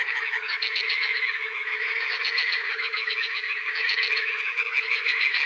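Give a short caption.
A dense chorus of frogs calling continuously, a high pulsing croaking over a steady lower note.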